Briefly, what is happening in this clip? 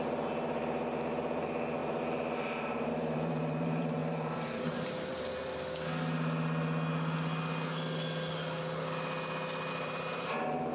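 Large Unisign Uniport CNC machining centre milling a steel railway bogie frame under coolant spray: a steady machine drone with several held tones and a hiss. The sound shifts abruptly a few times.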